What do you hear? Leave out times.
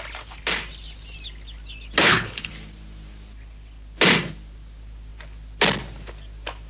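Wooden mallet pounding a wooden stake into the ground.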